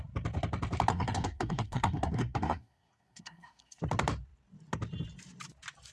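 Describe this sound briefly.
Rubber mallet tapping ceramic wall tiles to bed them into the adhesive: two long runs of rapid blows.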